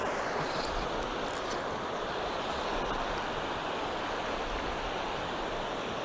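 Fast mountain creek rushing over rocks and riffles, a steady, even rush of water.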